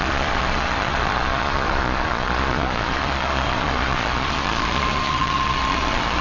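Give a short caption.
Several large farm tractors' diesel engines idling together, steady throughout.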